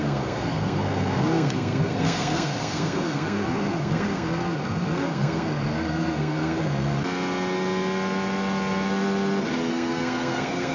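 Onboard sound of a 2014 Lotus Formula 1 car's Renault turbo V6. The engine note wavers up and down as the car slides off a wet track onto the grass, with a brief rush of noise about two seconds in. After a cut, the engine runs at a steady high note, then drops in pitch at a gear change about two seconds later.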